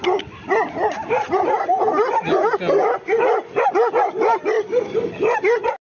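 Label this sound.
dog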